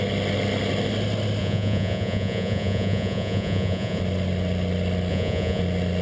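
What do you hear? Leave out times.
Harvest machinery engines, a tractor and a combine, running steadily with a constant low drone over a wash of mechanical noise.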